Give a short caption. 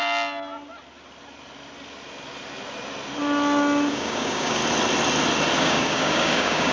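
Darjeeling Himalayan Railway narrow-gauge diesel locomotive sounding its horn.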